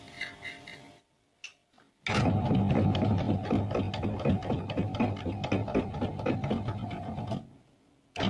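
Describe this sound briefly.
Homemade CNC router machine running with a dense, rapid mechanical rattle.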